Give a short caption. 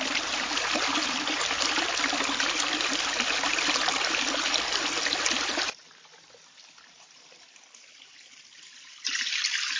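Water pouring and bubbling onto stone, a steady splashing rush.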